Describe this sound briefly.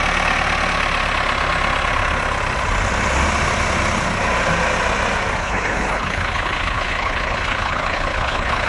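Diesel tractor engines running steadily near idle.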